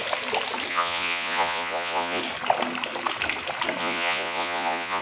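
A large piece of marinated fish deep-frying in hot ghee in a big aluminium pot: a steady sizzle with many small crackles and pops.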